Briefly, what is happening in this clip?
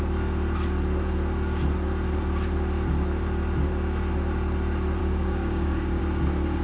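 A steady low mechanical hum from a running motor.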